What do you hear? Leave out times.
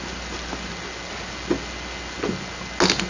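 Light plastic clicks and knocks of a water bottle, its screw cap and plastic cups being handled on a tabletop.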